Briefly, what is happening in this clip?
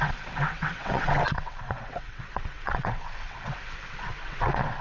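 River water splashing and slapping irregularly around a raft, over a low rush of water and wind on the microphone.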